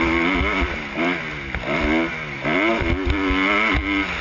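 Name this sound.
dirt bike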